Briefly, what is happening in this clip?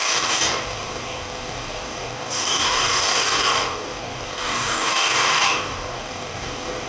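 Woodturning lathe running, with a hand-held turning tool cutting into a spinning wooden blank.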